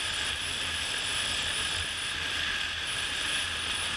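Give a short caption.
Royal Enfield Himalayan's single-cylinder engine and rushing wind heard through a helmet-mounted camera while riding at highway speed.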